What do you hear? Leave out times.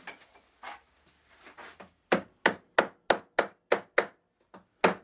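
Hammer knocking the lid down onto a sand-filled metal paint can: a few lighter taps and handling noise.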